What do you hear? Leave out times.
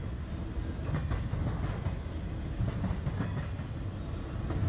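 CSX freight train of container-laden intermodal well cars rolling past, a steady loud rumble of steel wheels on rail with repeated clacks as the wheels cross rail joints.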